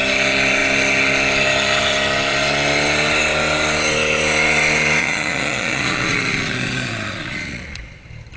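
Portable fire pump engine running at high, steady speed, then its pitch falls and it winds down to a stop about eight seconds in.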